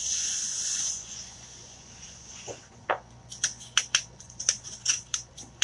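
Terry cloth patted onto and pulled off the sticky adhesive side of a vinyl chalk transfer ('fuzzing' it to take off some of its tack). A rustle lasts about a second, then about halfway through comes a quick run of short crackling pulls, three or four a second.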